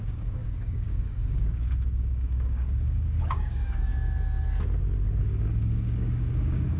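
Tow truck on the move with a vehicle hooked up on its wheel lift: steady low engine and road rumble. A brief high-pitched tone sounds for about a second midway through.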